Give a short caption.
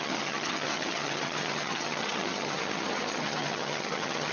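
Heavy rain falling steadily on a small sailboat, on the sun awning and mylar genoa stretched over it, heard from inside the cabin.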